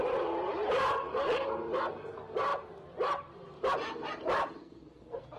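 Dog barking repeatedly: a quick run of yaps, then about seven sharp barks roughly half a second apart.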